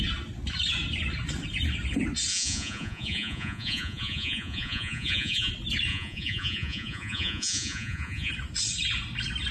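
Budgerigar warbling and chattering: a continuous run of short, quick chirps and squeaks.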